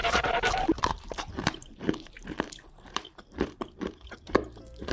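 Crisp crunching and chewing sounds of the eating-ASMR kind: a fast, irregular run of sharp crunches. A louder noisy burst fills about the first second.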